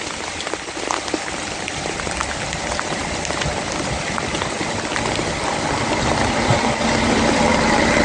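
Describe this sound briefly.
Rain falling, joined by a regional passenger train running past on the next track.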